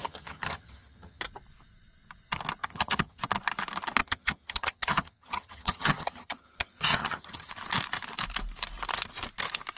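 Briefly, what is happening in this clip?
Irregular handling noises in a cramped car interior: metallic clinks and rattles of cooking gear, mixed with crinkling and tearing of plastic food packaging, in uneven bursts with short pauses.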